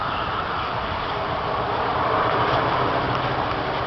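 Steady, faint outdoor background noise, an even hiss with no distinct events, and a faint click about two and a half seconds in.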